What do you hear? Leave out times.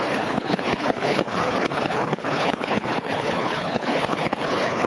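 A dense barrage of aerial firework shells launching and bursting in rapid succession, the bangs overlapping into a continuous volley with no pause.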